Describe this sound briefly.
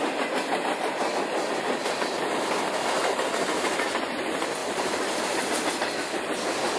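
Freight cars (boxcars, an autorack, covered hoppers) rolling past close by: a steady, even rush of steel wheels on rail with occasional faint clicks.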